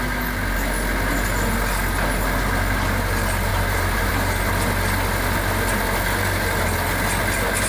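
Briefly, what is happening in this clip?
Heavy diesel engine of earthmoving equipment (dump truck or bulldozer) running steadily, with a low hum and a thin high whine.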